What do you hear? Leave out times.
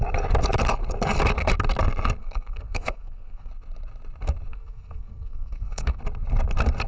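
Loud scraping, brushing and knocking right against the trail camera as something presses on it over the lens, with many sharp clicks.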